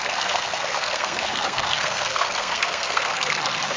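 River water rushing steadily through a homemade gold sluice box, flowing over its riffles.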